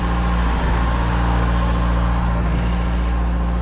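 Steady drone of a trailer-mounted Schwing concrete pump's engine and a ready-mix concrete truck running side by side.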